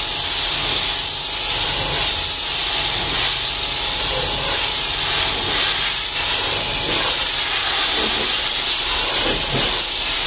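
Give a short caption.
High-pressure washer jet spraying water onto a truck cab: a steady, loud hiss of spray that shifts a little in tone as the jet moves over the panels.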